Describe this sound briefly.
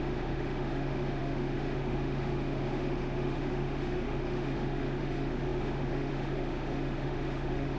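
A steady machine drone: a low, even hum with a noisy whir over it, unchanging throughout.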